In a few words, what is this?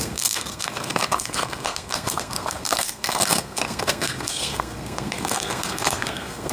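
wax paper wrapper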